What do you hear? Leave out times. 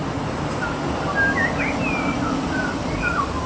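Young Australian magpie calling and warbling: a string of short chirping notes, some gliding up and down.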